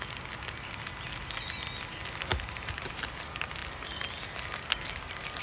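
Steady rain pattering with scattered drop ticks, a sharper tap about two and a half seconds in, and a couple of faint, short bird chirps about one and a half and four and a half seconds in.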